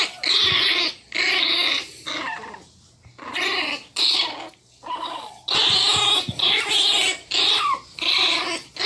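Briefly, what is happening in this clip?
Miniature pinscher puppies growling and yapping in rapid short bursts, with a few higher yelps, while they play-fight.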